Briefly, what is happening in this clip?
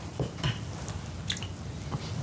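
Wooden rolling pin rolling out yeast dough on a wooden board: quiet, with about five soft knocks as the pin presses and bumps against the dough and board.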